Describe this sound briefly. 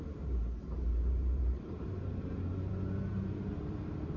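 Cummins ISCe 8.3-litre diesel engine and ZF Ecomat automatic gearbox of a Transbus ALX400 Trident double-decker bus running under way, heard inside the upper-deck cabin. The engine note rises and falls.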